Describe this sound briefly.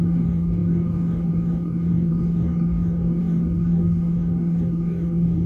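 Boeing 737-800's CFM56 jet engines at taxi power, heard inside the cabin as a steady hum with a strong low drone.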